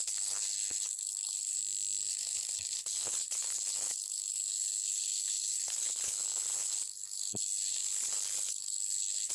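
High-voltage arc drawn between the electrodes of a 75 kV X-ray transformer run on about 40 volts: a loud, steady buzzing hiss with a high whine and a low hum beneath it, cutting off suddenly just before the end.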